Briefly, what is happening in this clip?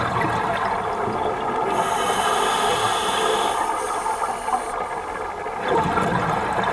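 Scuba breathing through a regulator underwater.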